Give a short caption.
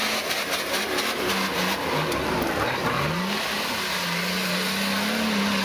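Nissan Patrol 4x4 engine revving hard under load on an off-road course, its pitch rising and falling as the driver works the throttle.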